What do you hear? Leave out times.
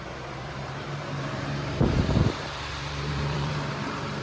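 Patton U2-1487 high-velocity floor fan running.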